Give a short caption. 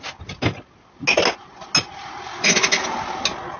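Glasses, a glass bowl and stainless steel pots and lids clinking and knocking as they are lifted out of a dishwasher's wire racks, one item after another. A few clinks ring briefly.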